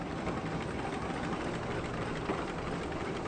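A Sentinel steam waggon running steadily, an even mechanical sound with no marked change in level.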